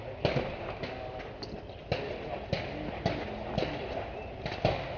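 A series of sharp knocks, several of them about half a second apart in the middle, over steady outdoor background noise.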